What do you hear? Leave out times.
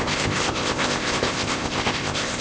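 Fendrihan Black and Clear shaving brush scrubbing lather onto the face in quick wet rubbing strokes.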